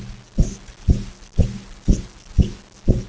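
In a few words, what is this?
thumping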